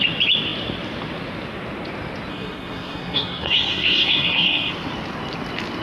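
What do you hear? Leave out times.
Small birds chirping in short bursts of a few quick chirps, several times, over steady outdoor background noise.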